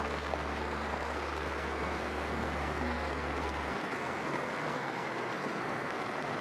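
Audience applauding steadily, with a low hum underneath that cuts off about four seconds in.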